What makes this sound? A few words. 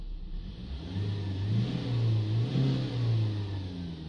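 diesel engine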